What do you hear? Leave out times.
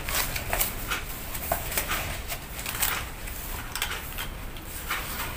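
Soft paper rustling as pages of an instruction booklet are turned, with scattered small clicks and handling noises from a compact camcorder being fiddled with.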